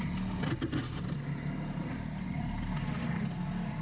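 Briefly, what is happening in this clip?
Kubota B2650 compact tractor's diesel engine running steadily under work.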